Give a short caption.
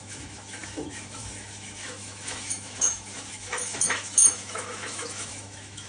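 Handling noise from an ice chisel's wooden handle and threaded couplings: scattered light clicks and knocks.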